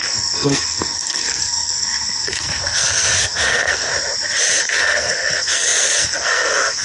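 Crickets and other night insects chirring steadily in a high band, with three or four soft hissing swells in the second half.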